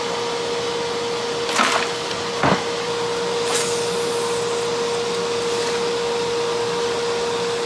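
Two sharp clicks about a second apart as a spinning rod and reel are picked up and readied, then a faint swish of the cast a second later, over a steady one-tone hum.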